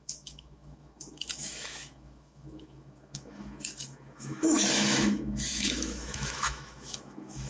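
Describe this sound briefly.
Small clicks, scrapes and rustling of a screwdriver and stiff insulated wires being handled in a motor's terminal box.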